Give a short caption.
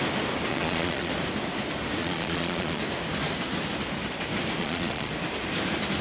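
Freight train of loaded flatcars rolling past, a steady noise of steel wheels on the rails with occasional clicks.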